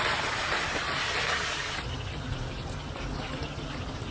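Hot oil bubbling and sizzling hard in a wok as minced garlic fries in it. The sizzle cuts off suddenly about two seconds in, leaving a quieter steady rumble.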